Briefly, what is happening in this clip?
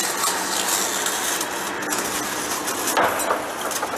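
Large lathe running, its tool cutting a big steel workpiece with a steady hiss and crackle of chips over a low machine hum.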